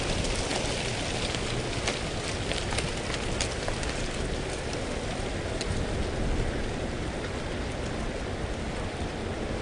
Horsemens Campground, Lost Bridge West State Recreation Area, Andrews, IN, USA - Under a cottonwood tree, Horsemens Campground, Lost Bridge West State Recreation Area, Andrews, IN 46702, USA
Wind blowing through a cottonwood tree, Horsemen's Campground, Lost Bridge West State Recreation Area, Andrews, IN 46702, USA